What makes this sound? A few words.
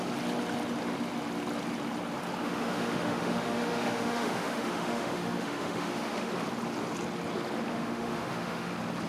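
waves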